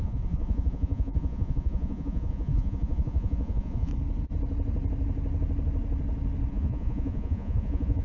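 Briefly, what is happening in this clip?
Mercedes-Benz W113 230SL's straight-six running, with a thin, steady high-pitched squeal ("kyuru kyuru") from the automatic transmission's shift lever buzzing against its chrome shift gate.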